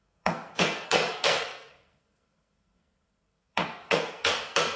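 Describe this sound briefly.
Mallet striking a bench chisel, chopping down into beech.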